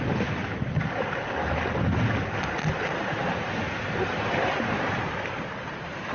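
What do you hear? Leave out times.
Outdoor wind buffeting a phone's microphone, an uneven rushing noise that swells and eases in gusts.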